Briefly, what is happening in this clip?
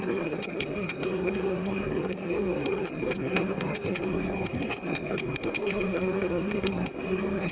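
Mountain bike riding over a rough dirt trail, heard from an action camera mounted on it: a continuous rumble with many small rattles and clicks, and wind noise on the microphone, with short spells of louder hiss.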